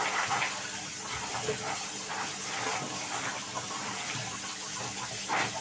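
Kitchen tap running into a bowl of blanched almonds as hands rub them under the stream to slip off their skins. Near the end the bowl is tipped and the water splashes out.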